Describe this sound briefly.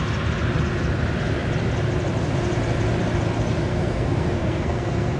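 Steady outdoor background noise: a low rumble with a hiss over it and a faint steady hum.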